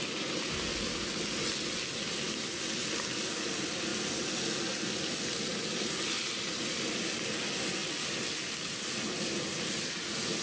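Strips of beef sizzling as they sear in pork lard in a very hot wok, stirred with a wooden spoon, over the steady rush of a semi-industrial gas burner.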